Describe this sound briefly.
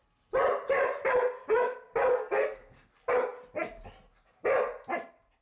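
Black puppy barking at its ball toy.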